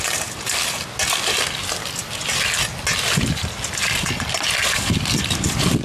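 Crab shell pieces clicking and scraping against a stainless steel bowl as they are handled by hand, with irregular crackles throughout. A few low thumps come in from about four and a half seconds in.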